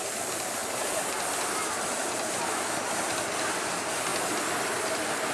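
Miniature live-steam C58 locomotive passing close by with its ride-on cars, giving off a steady hiss of steam.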